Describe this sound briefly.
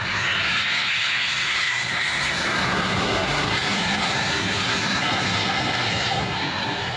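A-10 Thunderbolt II's twin TF34 turbofan engines as the jet rolls past along the runway.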